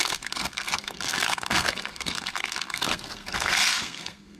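Wrapper of a 1993-94 Topps basketball card pack crinkling and tearing as it is ripped open by hand, in uneven crackling bursts that die away shortly before the end.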